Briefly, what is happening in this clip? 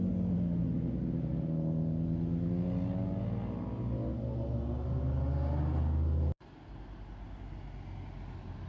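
Motorcycle engines passing through a hairpin bend one after another, each rising and falling in pitch as the rider accelerates and changes speed.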